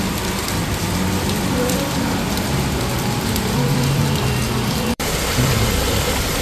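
Steady rain falling on a wet city street, with the low hum of traffic underneath. The sound drops out for an instant a little after five seconds.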